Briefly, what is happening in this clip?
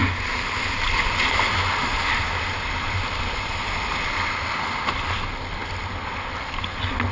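Splashing water and paddle strokes around a sit-on-top kayak paddled through surf, picked up by a camera mounted on the kayak.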